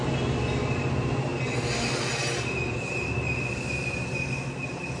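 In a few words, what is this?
commuter train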